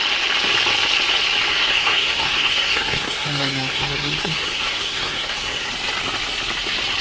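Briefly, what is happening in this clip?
Whole tilapia (mojarras) frying in hot oil in a metal pot over a wood fire: a steady sizzle with fine crackling.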